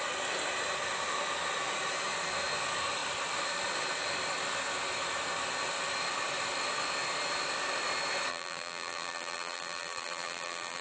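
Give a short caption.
Electric mixer beating cake batter.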